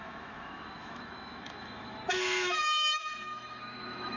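Class 231 Stadler FLIRT train's horn sounds one toot of about a second, roughly two and a half seconds in. It is followed by a steady low hum as the train starts to move off.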